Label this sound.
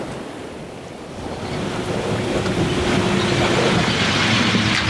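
wind and waves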